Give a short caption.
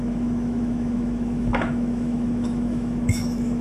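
Steady machine hum with a held tone and a background hiss, from a kitchen appliance or fan. Over it come a few brief soft taps and rustles as gloved hands handle pita bread and the plastic around it.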